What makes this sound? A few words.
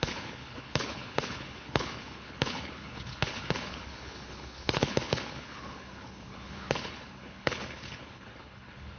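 fireworks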